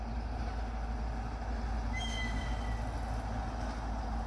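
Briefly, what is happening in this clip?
A departing repair train's rumble, low and building as it draws nearer.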